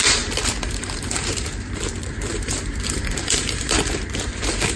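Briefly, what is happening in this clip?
Clear plastic wrapper crinkling and crackling as hands pull it off a paper note pad, with a few sharper crackles standing out.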